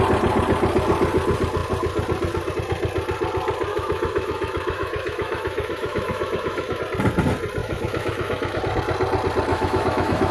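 Power tiller's single-cylinder diesel engine running steadily in rapid, even firing pulses as its rotary tines churn wet field soil, with a brief jolt in the sound about seven seconds in.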